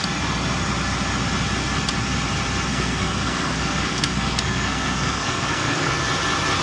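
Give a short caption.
Electric sawmill running as its saw head travels along a log: a steady mechanical whir with a low hum, and a few short sharp ticks.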